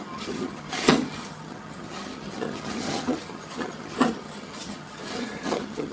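Handling noises as a flexible LED strip is worked around the edge of an aluminium light box. There is one sharp knock about half a second in, a soft rustle a little before the middle, and a few lighter knocks and clicks after it.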